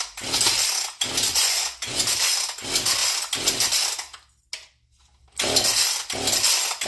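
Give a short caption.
A brand-new Black Max 18-inch two-stroke chainsaw being pull-started: a string of starter-cord pulls, a short pause, a few more pulls.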